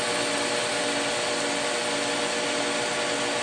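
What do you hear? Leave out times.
TIG welding a washer onto a 1/2-inch steel shaft: the welding machine hums steadily while the torch tacks the washer, using 309L stainless filler wire.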